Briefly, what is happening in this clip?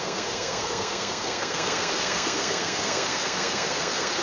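Rocky stream running over and between boulders.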